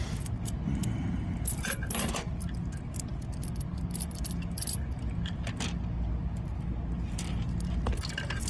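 Small metal clicks and clinks of a steel Romex cable clamp connector and its locknut being handled and fitted onto motor leads, the loudest pair about one and a half seconds in and a cluster near the end. A steady low machinery hum runs underneath.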